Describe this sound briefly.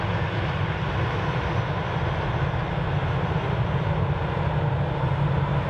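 Airbus A319 airliner's jet engines running steadily, with a faint whine over the engine noise.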